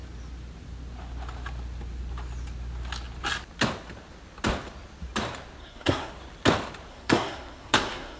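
A blade chopping at the stalk of a palmyra palm fruit bunch up in the tree: about ten sharp chops, starting some two and a half seconds in and coming roughly two-thirds of a second apart, with a quick flurry of three at the end.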